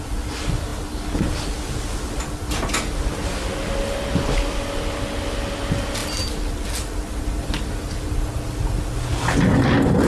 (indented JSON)
{
  "title": "La Friche - Bureau / Tentative - La Friche Tentative / Orgeval, Reims",
  "date": "2012-05-18 12:06:00",
  "description": "Entrée dans le bureau",
  "latitude": "49.28",
  "longitude": "4.02",
  "altitude": "82",
  "timezone": "Europe/Paris"
}